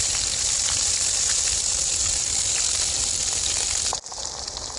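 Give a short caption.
Ham slices sizzling in a frying pan with a loud, steady hiss.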